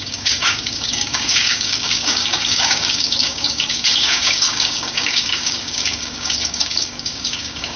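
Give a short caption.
Peeled boiled eggs frying in hot oil in an iron kadai: a steady sizzle with frequent sharp pops and crackles of spattering oil.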